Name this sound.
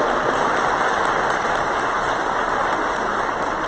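applause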